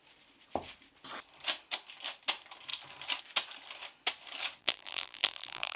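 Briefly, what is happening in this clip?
A wooden spatula scraping and tapping against a glazed earthenware bowl as it stirs thick cake dough, a dense run of sharp scrapes and clicks.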